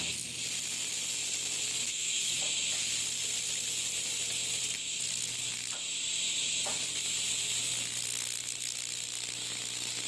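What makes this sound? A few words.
welding arc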